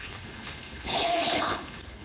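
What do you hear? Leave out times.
Snails frying in hot oil in a metal pan, a steady sizzle, with small clinks of a metal spoon against the pan as the snails are scooped out.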